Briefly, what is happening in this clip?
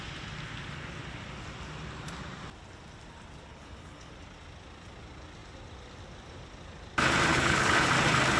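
Fire engine's diesel engine idling with a steady hum.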